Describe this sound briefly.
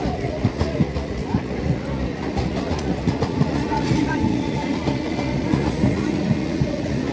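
MEMU passenger coaches rolling past, their wheels clattering over the rail joints in a dense irregular clicking.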